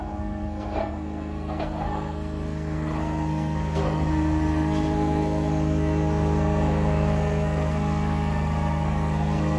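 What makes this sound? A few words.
diesel engine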